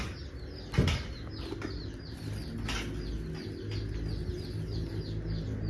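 Rice straw rustling as straw mushrooms are picked by hand from the straw bed, with a few sharper rustles about a third of a second and a second and a quarter in. Small birds chirp in quick series in the background over a low steady hum.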